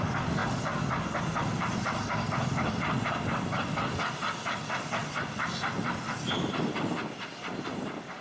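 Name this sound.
steam locomotive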